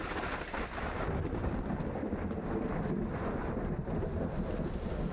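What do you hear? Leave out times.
Thunderstorm: rain falling with thunder.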